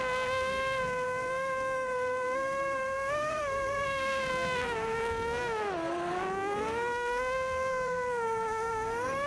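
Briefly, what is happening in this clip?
FPV racing quadcopter's four Cobra 2204 2300kv brushless motors spinning 5-inch props, heard from the onboard camera.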